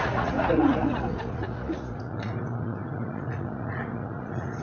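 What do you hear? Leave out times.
Chopped garlic and onion scraped off a wooden chopping board into an aluminium pot of raw chicken.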